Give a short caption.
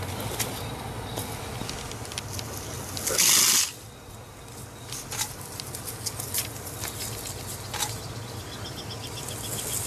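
Outdoor bush ambience under a steady low hum.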